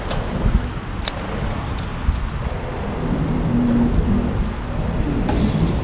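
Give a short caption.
Bicycle rolling along a paved path, heard from a chest-mounted action camera: a steady low rumble of wind and tyre noise with a few sharp ticks and rattles.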